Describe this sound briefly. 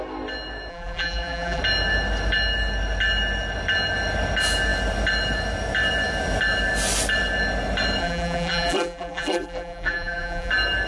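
Freight train of autorack cars passing close, led by a Union Pacific diesel locomotive.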